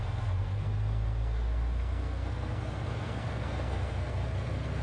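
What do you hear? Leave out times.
Diesel limited express train's engines running at the platform with a steady low throbbing.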